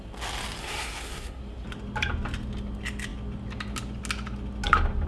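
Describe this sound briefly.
Dry rolled oats poured into a saucepan of hot milk.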